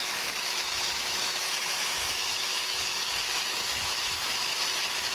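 Biax electric power scraper running steadily, its reciprocating blade rasping across the metal of a dovetail in a rough cross-hatching pass. A steady, even sound with a constant hum underneath.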